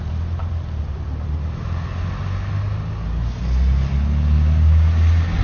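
A car engine running with a low, steady hum that grows louder about four seconds in as a vehicle drives past.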